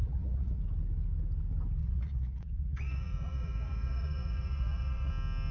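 A steady low rumble, the loudest sound throughout. About two and a half seconds in, a sustained chord of many steady tones comes in suddenly and holds.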